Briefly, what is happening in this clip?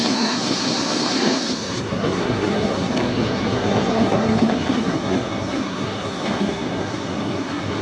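Metal lathe cutting a steel bearing ring: a steady hiss from the cut over the hum of the running spindle, broken off briefly a few times.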